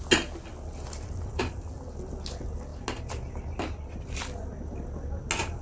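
Ingredients dropping and splashing into a pot of broth, with a few short sharp taps of a bowl and a metal ladle against the pot.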